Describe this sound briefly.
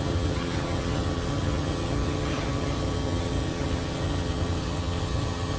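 Steady electrical mains hum on the audio feed: a low buzz with a stack of even overtones, unchanging throughout.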